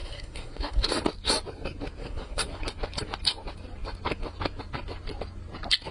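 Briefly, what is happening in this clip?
Close-miked eating: biting into and chewing a crunchy deep-fried breaded food, with crackling crunches and wet mouth sounds, over a steady low hum.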